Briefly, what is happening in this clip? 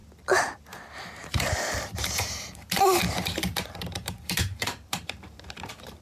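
Irregular small clicks and rustles of hands fiddling with a string of fairy lights.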